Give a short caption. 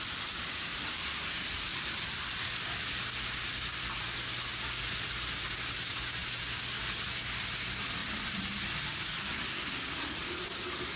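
Shower running.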